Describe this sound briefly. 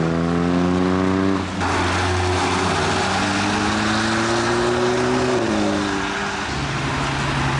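Modified cars accelerating away one after another, their engines revving up through the gears.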